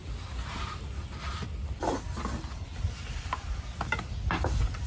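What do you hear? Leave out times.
Scattered wooden clicks and knocks of hand bread-making: a wooden paddle tapping and scraping on a domed iron sac griddle and a long rolling pin working on a wooden board. Three sharper knocks stand out.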